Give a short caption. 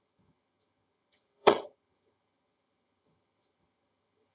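Darts striking a bristle dartboard.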